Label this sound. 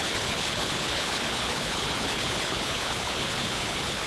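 rain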